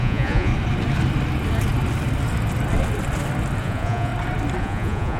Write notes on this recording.
S-Bahn station Pristerweg looks like from some decades ago. On a warm spring early evening, some people gathering in a Biergarten pub, many cyclists passing by, some trains above. (Sony PCM D50, Primo EM172)